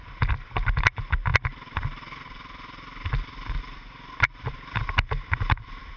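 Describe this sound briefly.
Dirt bike engine running as the bike rides a rough wooded trail, with frequent knocks and thumps from bumps.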